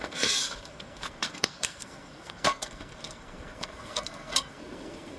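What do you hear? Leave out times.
Metal camp cookware being handled, giving a series of sharp clinks and knocks, some with a short ring.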